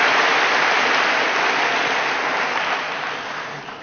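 Audience applause, dying away over a few seconds and fading out near the end.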